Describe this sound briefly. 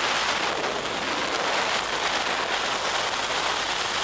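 Wind rushing over the microphone of a camera flying with a paraglider.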